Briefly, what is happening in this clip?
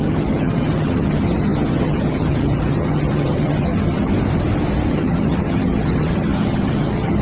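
Steady machinery din of a fortified-rice blending and bagging plant running: an even, loud hiss with a low motor hum that comes and goes.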